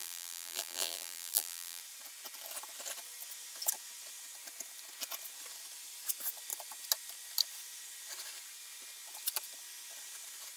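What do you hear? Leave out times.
Edge beveler shaving the edges of veg-tan holster leather.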